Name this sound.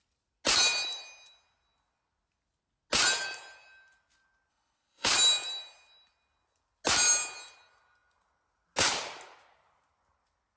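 pistol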